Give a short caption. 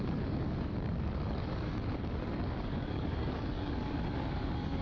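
Suzuki GSX-R1000 K6's inline-four engine at speed on a race track, heard from on board under heavy wind rush.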